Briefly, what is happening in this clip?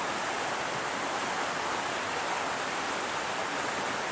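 Shallow river flowing fast over rocks, a steady rushing of water.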